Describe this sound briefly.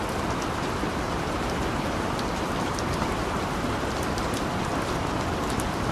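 Recorded rain falling steadily: an even hiss with many small, sharp drop ticks scattered through it.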